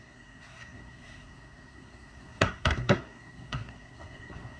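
A quick run of sharp knocks of a wooden spatula against a steel cooking pot about two and a half seconds in, then one more knock a moment later, while flour is being stirred into the pot.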